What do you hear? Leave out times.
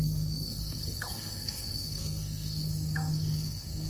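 Night insect chorus in rainforest.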